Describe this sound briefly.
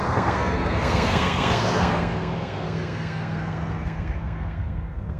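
A car passing on the highway.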